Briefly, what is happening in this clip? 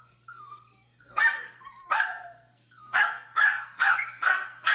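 Small long-haired Chorkie-type dogs barking in short, sharp barks.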